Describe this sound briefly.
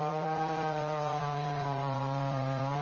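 Huyosen 6020 Pro 60 cc two-stroke chainsaw cutting wood, its engine pitch wavering up and down as the chain bites under load.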